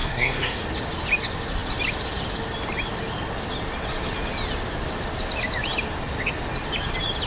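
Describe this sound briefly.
Wetland ambience: many short, high chirps and calls from small birds come and go throughout, over an insect's steady, rapidly ticking high trill and a faint background hiss.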